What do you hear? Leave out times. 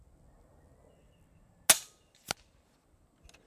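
FX Wildcat MK2 .25 regulated PCP air rifle firing one shot: a sharp report with a short decay.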